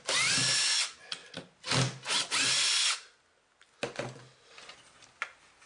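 Makita 18V cordless impact driver backing out the two screws that hold the vacuum's motor in place: two short runs, each with a whine that rises as the motor spins up and then holds. After them come light clicks and knocks as the loosened machine is handled.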